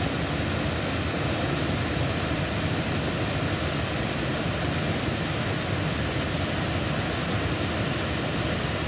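Steady rushing noise of a large waterfall, an even wash of falling water with no let-up. Near the end it turns hissier and a little louder.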